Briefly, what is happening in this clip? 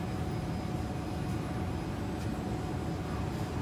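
Steady cabin noise of a Kawasaki C151 MRT train: an even low rumble with a faint steady hum.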